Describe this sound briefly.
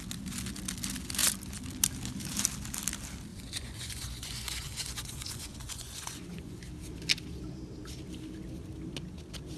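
Dry twigs and silver birch bark being handled and torn up by hand for tinder, crinkling.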